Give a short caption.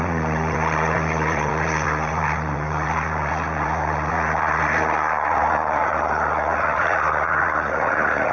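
A single-engine Cessna's piston engine and propeller at takeoff power during the takeoff roll: a steady drone.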